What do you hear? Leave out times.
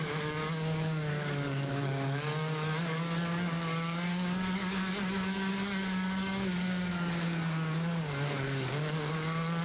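Club 100 racing kart's two-stroke engine heard onboard at race speed, its pitch rising on the straights and dropping several times as the driver lifts and brakes for corners.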